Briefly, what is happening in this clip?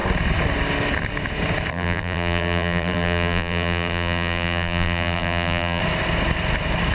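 Spec Racer Ford's engine at racing speed, heard onboard: the pitch climbs as it accelerates and drops at each gear change.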